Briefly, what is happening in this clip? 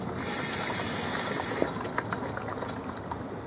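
Vacuum oil extractor sucking the last of the hot engine oil from a Briggs & Stratton lawn mower engine: crackling slurps of oil and air in the suction hose.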